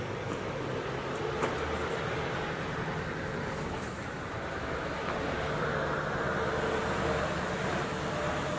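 Diesel engine of a heavy tractor unit running as it slowly hauls a low-loader trailer past, growing louder as it draws near and loudest a little past the middle.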